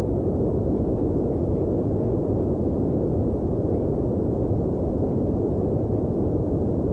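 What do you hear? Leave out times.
Loud, continuous low rumble of a string of aerial bomb explosions running together, with no single blast standing out.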